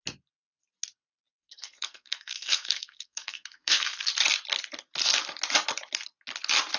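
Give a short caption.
Plastic wrappers of trading card packs crinkling and tearing as they are opened by hand, in two long spells of crackling with a short pause and a single click between them.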